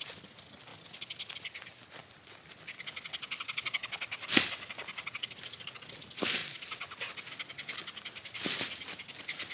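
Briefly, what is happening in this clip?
Hokkaido dog panting rapidly in stretches close by, with a few sharp snaps and knocks of footsteps on twigs and brush.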